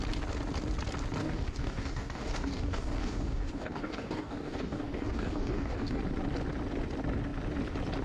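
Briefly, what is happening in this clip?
Mountain bike riding down a dirt trail: a steady low rolling rumble with constant crackle and rattle from the tyres and bike over rough, stony ground.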